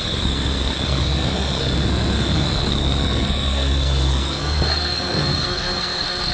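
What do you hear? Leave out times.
Align T-Rex 700 RC helicopter in flight, heard from a camera on board: a steady high whine from the drive with a low rotor drone beneath.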